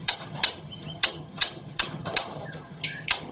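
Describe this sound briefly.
Hand hammer chipping at a concrete floor.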